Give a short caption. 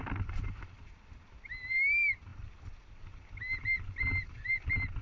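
Mountain bike rolling over a rocky dirt trail: a steady rumble of tyres and wind with knocks and rattles from the bumps, cut by high brake squeals.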